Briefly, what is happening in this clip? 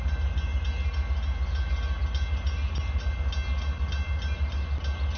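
Diesel locomotives, LIRR DM30AC units, idling in the distance: a steady low rumble.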